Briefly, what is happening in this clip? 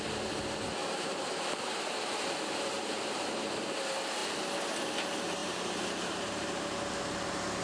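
Ponsse Bear forestry harvester running, its engine and hydraulics working as the boom and harvester head are moved.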